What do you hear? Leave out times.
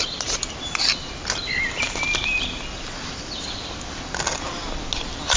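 Wood being sawn by hand.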